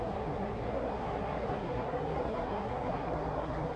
Ōsaki, Shinagawa-ku, Tōkyō-to, Japonia - Roadworks
Roadworks near the Oosaki station.
Tōkyō-to, Japan, February 2015